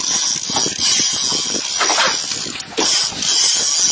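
Spinning fishing reel working against a hooked fish on a bent rod: a steady high hiss with a few sharp mechanical clicks.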